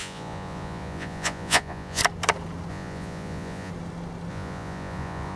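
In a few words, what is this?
rifle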